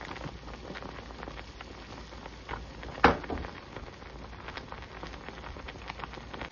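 Saucepan of water at a rolling boil with peeled taro parboiling in it. The thick foam bubbles with a steady crackling, popping patter, and one sharper, louder pop or knock comes about three seconds in.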